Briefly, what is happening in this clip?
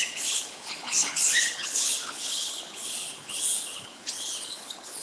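Birds chirping.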